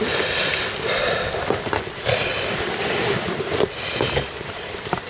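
Rain pattering steadily, with rustling and four or five sharp taps from handling close to the microphone.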